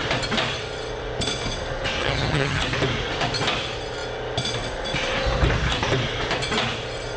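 Automatic batch tube cutter running through its cycle on steel brake and fuel line tubing: metallic clanking and clinking that repeats about every two and a half seconds, each cycle with a low thump and a bright rattle.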